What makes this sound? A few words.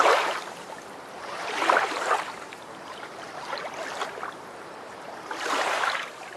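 water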